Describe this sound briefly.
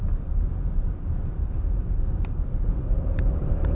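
Car driving along a road: a steady low rumble of tyres and engine, with a few faint clicks.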